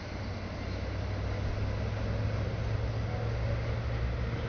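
A distant engine droning low and steady, swelling slightly through the middle.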